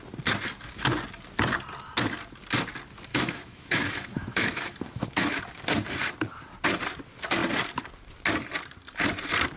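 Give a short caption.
Snow shovel scraping and chopping packed snow off a Boss XT snowplow blade, in quick repeated strokes.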